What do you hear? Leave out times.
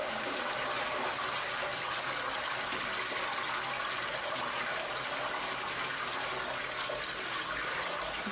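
Toilet flushing.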